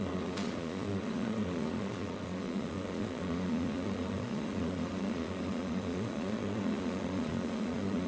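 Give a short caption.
Steady hum of kitchen machinery.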